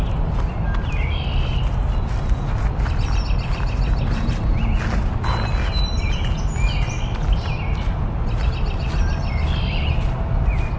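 Birds chirping and calling repeatedly from the trees, with short trills, over a steady low rumble.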